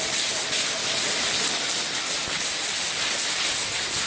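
Many runners' feet crunching across a shingle beach: a dense, steady clatter of pebbles underfoot.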